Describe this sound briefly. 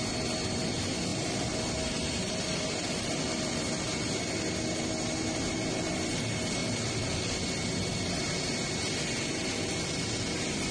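Industrial machine running steadily: a constant noise with a few steady high whines over it.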